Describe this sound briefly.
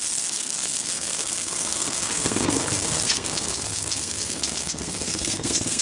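Garden-hose water jet spraying onto a rusty steel pipe flange and splashing on concrete.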